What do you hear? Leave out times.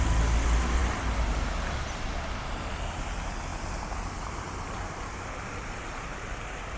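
Road traffic.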